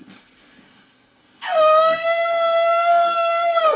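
Shofar blown in one long blast of about two seconds, starting about one and a half seconds in. The note swoops up at the start, holds steady, and drops off as it ends.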